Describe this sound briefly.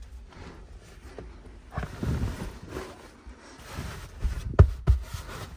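Cotton bedsheets and a pillow rustling as a hand handles and smooths them.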